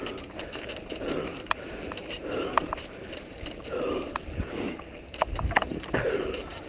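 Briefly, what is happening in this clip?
Mountain bike riding over a snowy, rocky trail: tyres crunching through snow and the bike rattling.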